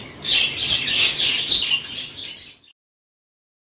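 Small birds chirping in quick repeated calls, about two a second, until the sound cuts off abruptly to silence about three seconds in.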